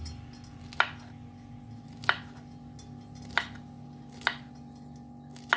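Kitchen knife slicing terubuk (edible cane flower) into rounds on a wooden cutting board: seven sharp chops of the blade against the board, about one every second and a bit, over a steady faint hum.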